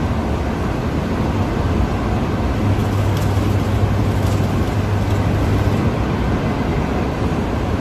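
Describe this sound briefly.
Electric arc welding on a steel tank lid.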